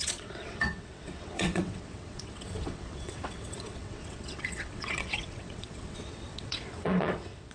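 Soju poured from a glass bottle into a small glass, with a few light clicks of chopsticks and dishes and a louder short knock near the end.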